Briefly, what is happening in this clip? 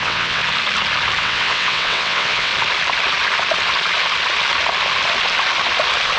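Razor clams deep-frying in a pan of hot oil, giving a loud, steady sizzle with crackling throughout.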